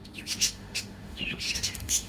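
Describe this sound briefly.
Plastic and foil candy-bar wrappers crinkling and rustling as they are handled and torn open, in irregular bursts of crackle.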